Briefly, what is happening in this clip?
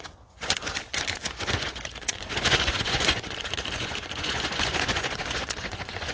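Plastic zip-lock freezer bag crinkling and rustling, with many small crackles, as dry bannock mix is shaken and poured out of it into a wooden bowl.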